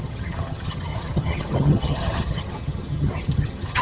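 Asian elephants drinking in a shallow waterhole: faint water sloshing and a few soft low thumps, the strongest about two seconds in.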